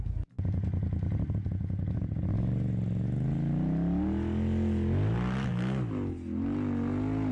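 A tube-chassis rock buggy's engine comes in after a brief gap, running with a fast, lumpy beat. It then revs hard under load as the buggy climbs a steep dirt gully, its pitch rising, wavering up and down, and held high near the end.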